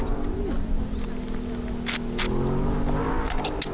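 A low engine hum, drifting slightly up and down in pitch, with a few sharp clicks, two about halfway and two near the end, from work on the shingles.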